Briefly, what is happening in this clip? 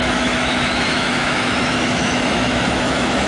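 Steady jet engine noise from airliners on an airport apron, with a steady low hum underneath.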